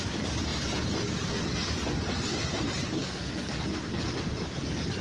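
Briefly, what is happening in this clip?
Long freight train of open hopper wagons rolling past, its wheels clattering steadily over the rails with a continuous clickety-clack.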